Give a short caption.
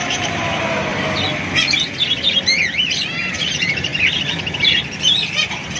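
Many caged birds chirping and calling: short, quick chirps and whistles one after another, over a steady background noise.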